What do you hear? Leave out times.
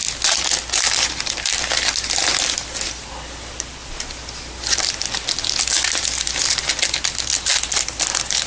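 Foil wrappers of Panini Select basketball card packs crinkling and being torn open by hand, in irregular bursts with a few sharp loud rips.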